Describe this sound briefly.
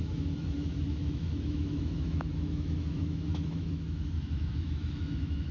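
A steady low engine rumble with a held hum, like machinery running nearby.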